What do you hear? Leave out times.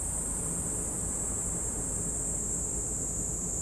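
Steady, high-pitched shrill of an insect chorus.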